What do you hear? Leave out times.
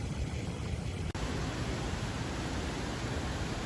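Steady rush of a low river waterfall and its white-water rapids.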